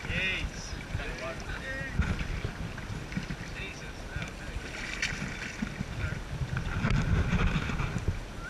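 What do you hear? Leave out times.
Water slapping and splashing against the side of a small boat, where a crowd of nurse sharks churns at the surface. Wind is on the microphone, voices murmur in the background, and a few sharp knocks sound out.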